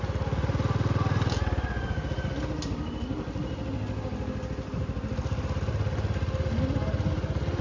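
A small engine running steadily, a low pulsing rumble that carries on under everything.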